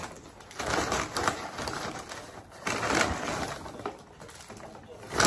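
Brown paper McDonald's bag rustling and crinkling as hands rummage inside it, in three bursts, the loudest near the end.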